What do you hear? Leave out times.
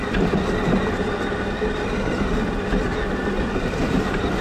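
Electric motor and geared drivetrain of a scale RC crawler, an Element Enduro Trail Runner, whining steadily as it drives the trail, picked up by a camera mounted on the truck.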